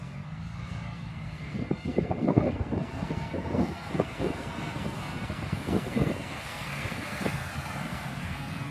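Mini-bodied stock car's engine running as it drives round the oval on a slow lap, passing close by. It runs unevenly, louder in irregular surges in the middle.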